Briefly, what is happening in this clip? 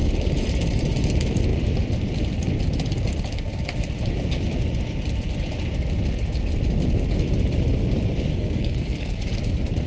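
Fishing boat's engine running steadily, with water spraying and splashing along the hull.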